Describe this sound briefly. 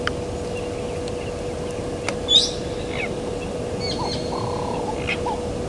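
Wild birds chirping and calling on and off, short high notes scattered throughout, over a steady faint hum.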